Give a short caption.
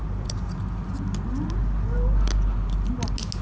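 Small plastic toy parts being handled: faint scattered clicks and rattles.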